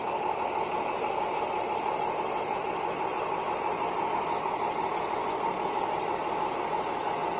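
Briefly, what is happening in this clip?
Forklift engine running steadily at a constant speed, with no change in revs.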